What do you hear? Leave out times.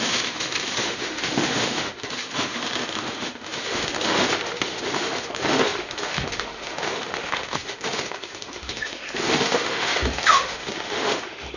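Clear plastic roll-up compression bag full of clothes crinkling loudly as it is knelt on and rolled to squeeze the air out.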